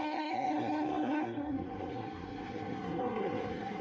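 Indian Railways EMU local train sounding one long horn blast that stops about one and a half seconds in, then the rumble and clatter of its coaches running past over the level crossing.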